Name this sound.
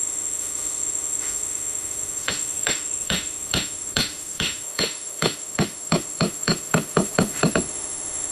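hatchet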